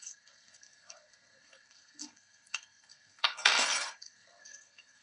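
Butter bubbling faintly in a wok with small crackles; about three and a half seconds in, a short loud noisy burst, just under a second long, as half a teaspoon of trassi (shrimp paste) goes in from a spoon.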